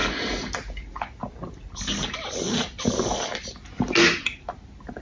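Sipping through an Air Up scent-pod bottle's mouthpiece: three noisy sucking breaths of air and water, each about a second long. About four seconds in there is a short sharp smack at the mouth.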